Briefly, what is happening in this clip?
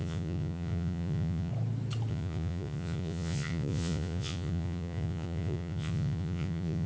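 Close-up eating sounds: a person chewing and smacking on a mouthful of catfish curry and rice, with scattered short wet clicks. A steady low hum runs underneath.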